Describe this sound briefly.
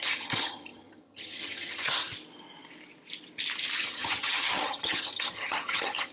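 Yellow padded paper mailer being handled and torn open.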